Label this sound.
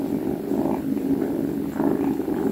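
cat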